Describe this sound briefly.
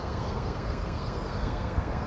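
Many short, high bird chirps in bouts over a steady low outdoor rumble, with a couple of brief clicks.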